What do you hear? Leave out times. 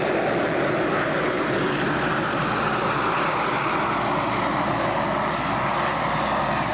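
MD500E helicopter's turbine engine and rotor running at lift-off power as it rises off the pad and climbs away.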